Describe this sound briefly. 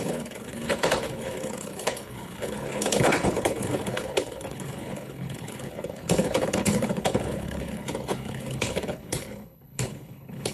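Beyblade X spinning tops in a plastic stadium: a whir with frequent sharp clacks as the tops collide.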